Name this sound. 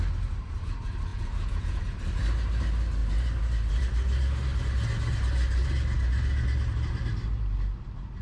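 truck engine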